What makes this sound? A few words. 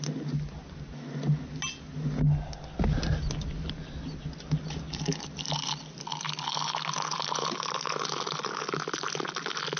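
water pouring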